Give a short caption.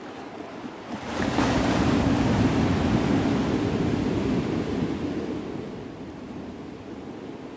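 Strong wind blowing across an open sand beach and buffeting the microphone.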